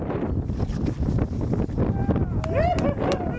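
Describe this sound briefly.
Strong wind buffeting the microphone, a continuous rough rumble with irregular gusts.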